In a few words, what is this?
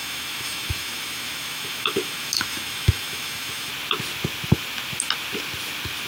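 computer mouse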